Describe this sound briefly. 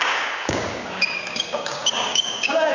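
Table tennis balls clicking on tables and bats: a string of short, sharp ticks, each with a brief high ring, over indistinct voices.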